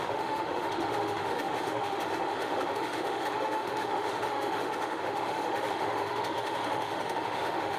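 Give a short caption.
Kenmore 12 Stitch sewing machine's motor running steadily at full speed with the foot pedal held down, spinning the bobbin winder to fill an empty bobbin with thread.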